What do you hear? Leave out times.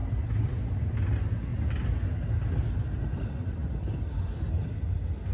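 Steady, loud low rumble, heaviest in the deep bass.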